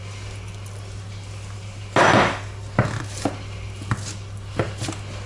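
Wooden spatula pressing and tapping a thick cooked curd-cheese mass down into a glass bowl: a loud scrape about two seconds in, then a series of short knocks.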